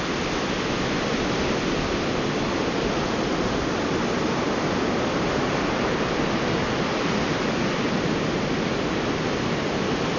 on the beach, wind, Sound of the waves, birds sound
Zoom H2n MS+XY
Manzhou Township, Pingtung County, Taiwan